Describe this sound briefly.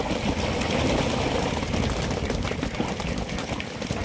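A flock of domestic ducks scrambling and beating their wings, a continuous rustling flutter with many small clicks and no quacking.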